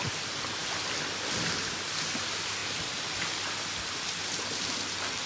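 Pool water splashing and pattering as it is scooped by hand over a bathing elephant's head, a steady rain-like patter, with one sharp click near the end.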